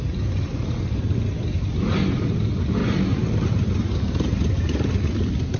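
Many classic and café-racer motorcycle engines idling together, with single bikes revving as they pull away and ride past one after another: swells about one and a half seconds in, again about a second later, and near the end.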